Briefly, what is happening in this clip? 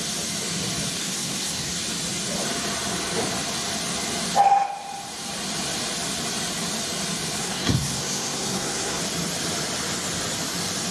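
GWR King class 4-6-0 No. 6023 standing in steam, with a steady hiss of escaping steam.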